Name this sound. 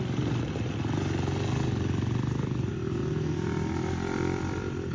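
dirt bike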